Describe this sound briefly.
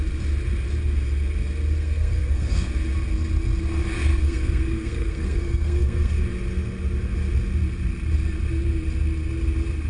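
A group of motorcycles, sportbikes and dirt bikes, rolling along at low speed, engines running steadily over a low rumble.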